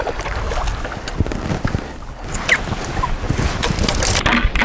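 Scattered small knocks and clicks in a fishing boat, over a low steady rumble.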